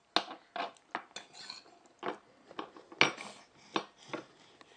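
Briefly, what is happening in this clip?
A baby's hands tapping and scraping on a plate as he grabs at loose cooked rice: irregular light clicks and taps.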